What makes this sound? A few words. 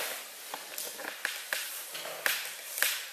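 footsteps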